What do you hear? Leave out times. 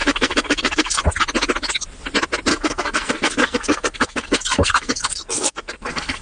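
Close-miked eating sounds.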